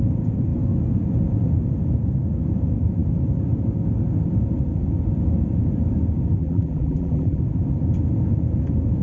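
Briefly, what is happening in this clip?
Steady cabin noise of an Airbus A320 airliner in flight: a deep, even rumble of engines and airflow with a faint steady hum.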